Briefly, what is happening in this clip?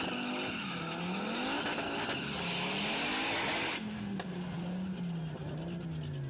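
A drag-racing car doing a burnout to heat its rear tyres before a run.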